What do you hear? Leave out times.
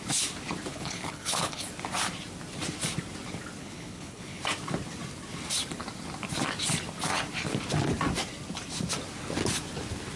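A Chihuahua scrabbling and rubbing itself in blankets after a bath, giving irregular rustling and scratching of fabric.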